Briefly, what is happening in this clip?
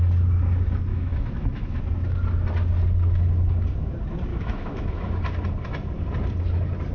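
Calico mother cat purring while her kittens nurse.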